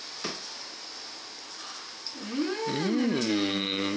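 Baby vocalizing: a drawn-out sound that swoops up and down in pitch for nearly two seconds in the second half, settling low and steady before it stops. A single light click about half a second in.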